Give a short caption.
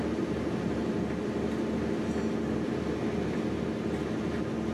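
Heritage diesel locomotive running steadily, with a low, regular throb under a constant engine tone.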